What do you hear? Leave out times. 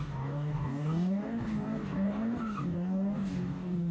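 Nissan Silvia S13's engine revving up and down again and again as the car is drifted, heard from inside the cabin, with the tyres squealing through the slides.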